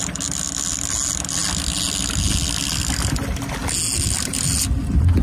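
A fishing reel being cranked to bring in a hooked kokanee, over the steady low running of the trolling boat's motor. There is a brief hiss about three and a half seconds in and a few low knocks near the end.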